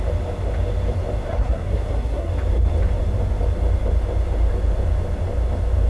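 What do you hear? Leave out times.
Running noise of a train heard from inside a passenger coach: a steady low rumble of wheels on track.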